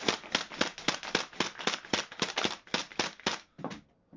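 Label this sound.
slaps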